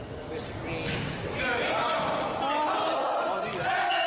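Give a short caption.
Players' voices echoing around a gymnasium, with a ball bouncing on the hardwood floor now and then.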